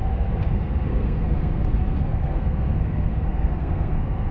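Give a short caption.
Volvo FH 460 truck heard from inside its cab at motorway speed: steady low rumble of the 13-litre six-cylinder diesel and tyre and road noise while the truck gains speed.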